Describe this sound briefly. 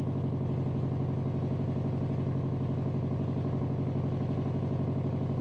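The 1971 Pontiac Bonneville's 455 V8 (two-barrel carburettor, points ignition) idles steadily through its single exhaust with a glasspack muffler, still warming up after a cold start without a choke. The idle is even throughout, with no change in speed.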